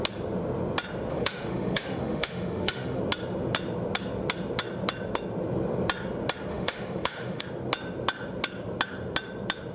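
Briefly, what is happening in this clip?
Blacksmith's hand hammer striking a red-hot hook over the horn of an anvil.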